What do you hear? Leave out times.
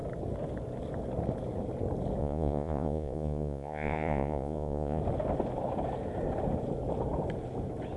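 Steady low rumble with a constant hum from a boat on open water, with wind on the microphone.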